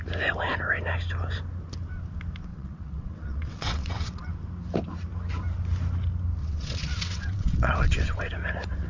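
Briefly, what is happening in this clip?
Geese honking in a few short scattered bursts, over a steady low rumble.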